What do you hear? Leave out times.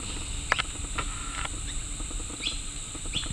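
Outdoor garden ambience.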